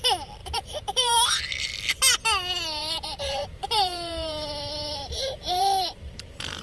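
Toddler laughing hard, in bursts of high-pitched giggles and long drawn-out squeals.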